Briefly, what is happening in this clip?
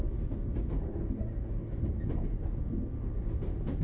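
Running noise of a 115-series electric multiple unit motor car, KuMoHa 114-501, heard from inside the car while under way: a steady, loud low rumble of wheels on rail and the running gear.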